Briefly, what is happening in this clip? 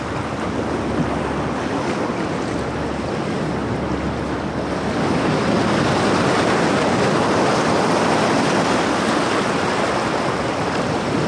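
Ocean surf with steady washing noise.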